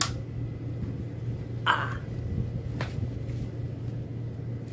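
Steady low hum of room noise, with a short rustle about two seconds in and a few faint clicks.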